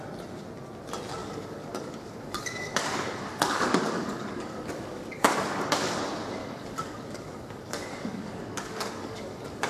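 Badminton rally: rackets striking the shuttlecock in sharp smacks every second or so, with a few short shoe squeaks on the court floor over a low hall murmur.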